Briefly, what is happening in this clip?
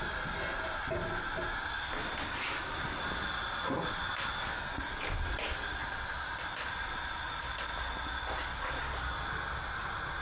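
Steady hiss of a wok with a thin film of vegetable oil heating on a high gas burner, with a few faint ticks and pops scattered through. The wok is being brought up to a high temperature before the food goes in.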